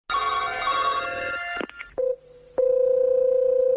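Telephone call sounds: first a brief burst of bright ringing tones, then a click and a ringback tone, a steady single-pitched beep about a second and a half long, as the outgoing call rings before it is answered.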